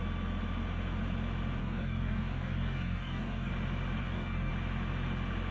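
LS MT342 compact tractor's diesel engine running steadily while its front loader lifts a full bucket of dirt.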